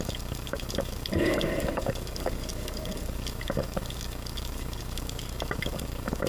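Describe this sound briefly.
Underwater sound: a steady scatter of small clicks and crackles.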